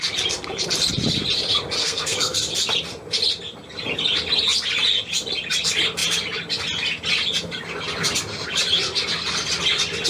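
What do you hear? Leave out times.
A flock of budgerigars chattering and warbling without pause, a dense mix of quick chirps and sharp calls.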